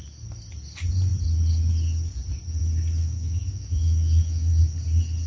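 Low rumbling gusts of wind buffeting the microphone, starting about a second in, over a faint steady high drone of insects.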